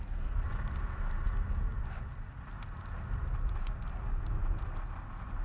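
Spooky ambient soundscape: a deep, steady low drone with a hiss above it and scattered sharp clicks and knocks at irregular moments.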